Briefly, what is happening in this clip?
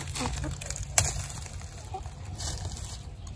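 Chickens clucking softly as they forage.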